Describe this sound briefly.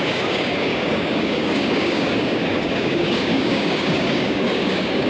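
Vintage R1/R9 IND subway car running through a tunnel, heard from inside the car: a loud steady rush of wheel and car noise with rapid clicks as the wheels pass over rail joints.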